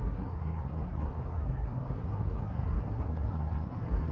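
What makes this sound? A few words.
diesel locomotive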